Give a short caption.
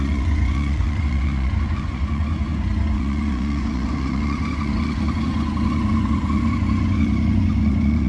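Triumph Tiger 800's three-cylinder engine idling steadily.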